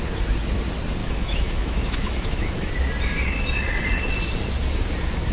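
Small birds chirping and whistling a few short calls from about one and a half seconds in, over a steady low outdoor rumble.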